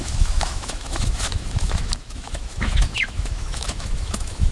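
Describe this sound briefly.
A ridden horse's hooves clip-clopping irregularly on dry dirt, over a steady low rumble.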